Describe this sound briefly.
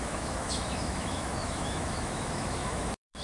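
Steady low outdoor rumble with faint, short high bird chirps over it.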